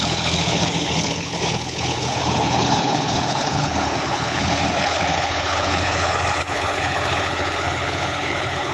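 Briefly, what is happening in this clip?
Sonalika DI-50 RX tractor's diesel engine running steadily while it pulls a rotary tiller through the loose soil of a field.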